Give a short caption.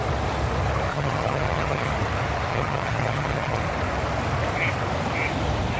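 Rain-swollen stream rushing over a shallow rocky riffle: a steady wash of moving water.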